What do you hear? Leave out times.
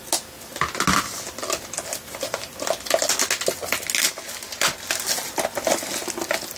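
Cardboard blind box being handled and opened with scattered sharp clicks and taps.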